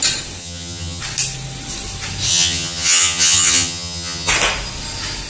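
Glass bottles and a glass being handled on a table: a few sharp clinks and knocks, the loudest pair about three seconds in.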